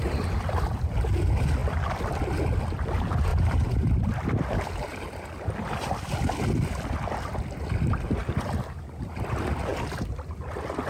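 Wind buffeting the microphone in an uneven rumble, over irregular splashing and lapping of water.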